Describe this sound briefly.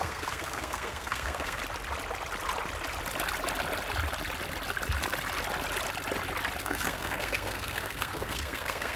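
Water trickling and running steadily.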